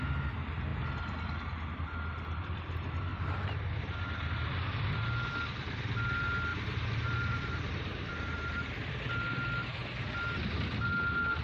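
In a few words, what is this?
reversing alarm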